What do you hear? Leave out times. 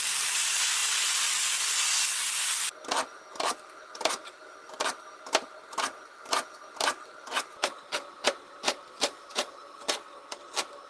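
Minced-meat sauce sizzling in a frying pan while a wooden spatula stirs it, with small scraping clicks; the sizzle steps louder a few times.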